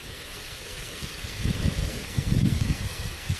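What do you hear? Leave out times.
Squid stir-fry sizzling in a steel wok while a wooden spatula stirs and scrapes it, with dull knocks from the stirring.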